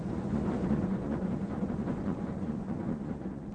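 Marching snare drum playing a steady, unbroken roll.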